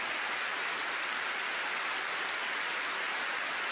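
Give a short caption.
A large assembly-hall audience applauding, a loud, steady, unbroken ovation of many hands clapping.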